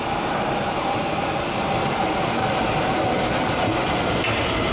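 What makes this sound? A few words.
subway train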